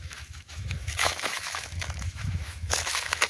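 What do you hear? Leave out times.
Handfuls of fine, dry soil crumbled by gloved hands and poured into a cut-down plastic bottle: a gritty rustling with many small, irregular crackles.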